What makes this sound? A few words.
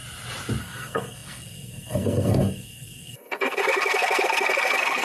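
hand saw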